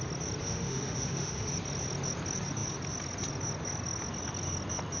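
Insects trilling: a steady, rapidly pulsing high-pitched chirr, over a low steady rumble, with a few faint clicks.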